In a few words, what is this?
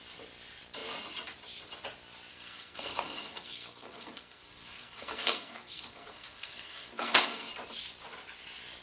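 sewer camera cable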